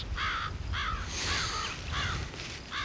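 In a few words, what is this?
crow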